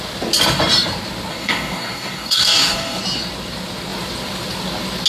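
Slotted spoon scooping browned chicken pieces out of a cast-iron Dutch oven onto a plate: a few separate clinks and scrapes of the spoon against the pot and the plate, the loudest about two seconds in.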